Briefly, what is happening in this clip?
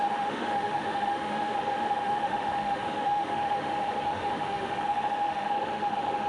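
Cessna 172's piston engine and propeller droning steadily as heard inside the cabin in flight.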